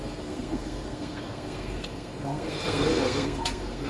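Richpeace mattress protector sewing machine running steadily as fabric is fed through its sewing head, a low even hum, with one sharp click near the end.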